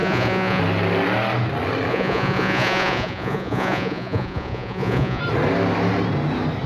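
Monster truck engine revving hard, its pitch rising and falling several times as the throttle is worked through a freestyle run.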